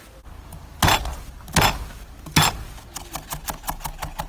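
Garlic being cut on a wooden cutting board with a chef's knife: three heavy knocks on the board, then fast chopping at about six strokes a second.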